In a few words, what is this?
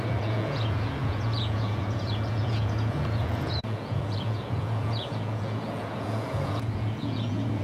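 bird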